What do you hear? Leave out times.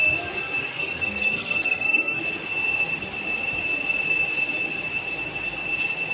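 Steady high-pitched whine that holds one pitch throughout, over a hiss of background noise.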